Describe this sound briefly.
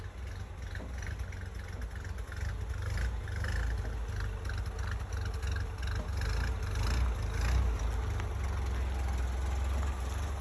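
1932 Ford Model B four-cylinder engine, heard from inside the cab.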